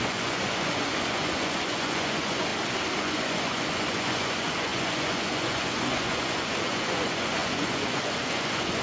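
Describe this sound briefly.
Steady rush of running water, even and unbroken, with a faint murmur of voices underneath.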